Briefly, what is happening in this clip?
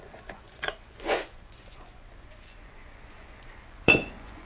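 An electric wheelchair motor-gearbox and its steel wheel flange being handled: irregular metallic clinks and knocks.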